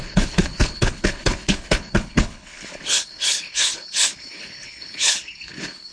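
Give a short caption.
Night insects droning steadily on one high note.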